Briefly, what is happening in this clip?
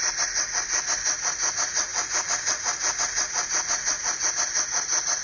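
Sound decoder of a TRIX H0 Bavarian Gt 2x4/4 Mallet steam locomotive model playing steam-engine sounds through its small speaker, with rhythmic chuffing throughout.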